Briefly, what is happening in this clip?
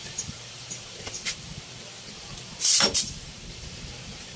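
Three short blasts of compressed air from an air-hose nozzle.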